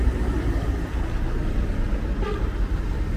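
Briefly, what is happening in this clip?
Street traffic: car and truck engines running and passing, over a steady low rumble.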